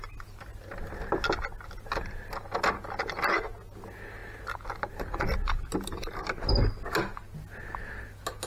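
Keys on a wooden fob jangling while a metal lever door handle is pressed and rattled to unlock and open a door: a scatter of small metallic clicks and knocks.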